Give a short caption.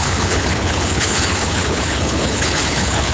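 Diesel freight locomotives running past on the main line, with a steady engine rumble and wheel noise on the rails.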